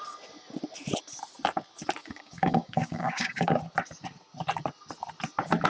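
A trading-card box being opened and its cards handled: irregular light clicks, taps and rustles of cardboard and card.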